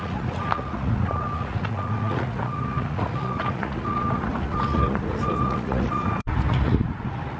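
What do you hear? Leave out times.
A vehicle's reversing beeper sounding a steady series of short single-pitch beeps over a low engine rumble.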